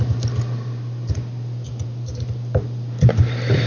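A few separate computer-keyboard key clicks, spread out over a couple of seconds as a word is typed, over a faint steady low hum.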